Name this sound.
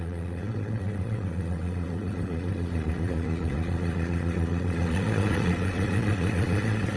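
pickup engine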